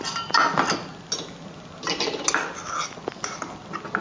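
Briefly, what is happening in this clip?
Stainless-steel kitchenware clinking off-screen: a spoon knocking against steel dishes in a scatter of sharp clinks with a short metallic ring.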